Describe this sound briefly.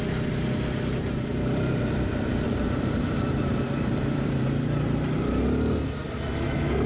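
ATV engine running under way on a dirt trail, heard close up from on board, its pitch rising and falling as the throttle opens and closes.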